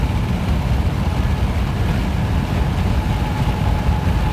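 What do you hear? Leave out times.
Steady road and wind rumble of a car cruising at about 75 mph on the highway.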